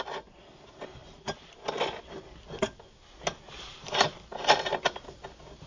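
Refrigerant line fitting nut being worked by hand onto the threads of a new A/C accumulator on a 1995 Mazda B2300: scattered small metal clicks, scrapes and rubs as the fitting is lined up.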